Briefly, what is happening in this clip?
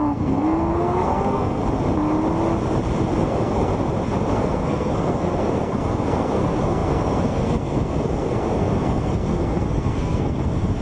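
Corvette V8 engine accelerating hard from low speed.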